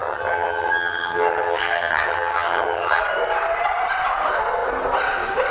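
Several dogs at play giving a steady chorus of overlapping barks, yelps and drawn-out whines, many voices at once.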